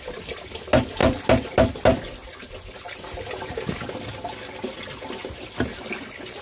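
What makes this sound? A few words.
bamboo knocking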